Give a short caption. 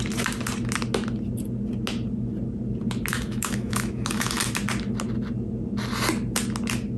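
Crinkling of plastic snack wrappers as individually wrapped sweets are handled and turned over in the hands.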